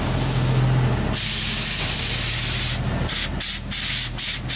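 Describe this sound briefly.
Spray gun hissing as a liquid weather barrier is sprayed onto wall sheathing.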